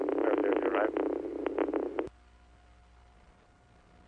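Police two-way radio transmission: a narrow, tinny burst of garbled, unintelligible radio audio that cuts off abruptly a little over two seconds in. After the cut there is faint radio hiss with a thin steady tone.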